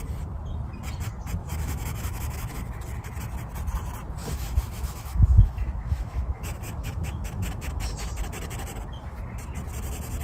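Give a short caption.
Graphite pencil scratching and rubbing faintly on sketchbook paper in short shading strokes.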